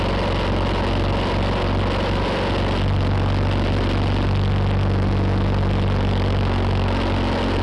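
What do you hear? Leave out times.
A motorcycle engine running at highway cruising speed, mixed with heavy, steady wind rush on the microphone.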